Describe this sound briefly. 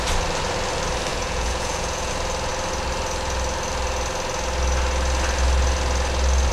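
Low, steady engine rumble with a faint steady hum over it.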